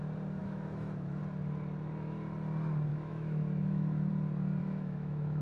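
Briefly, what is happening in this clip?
Side-by-side ATV engine running while driving a rough dirt trail.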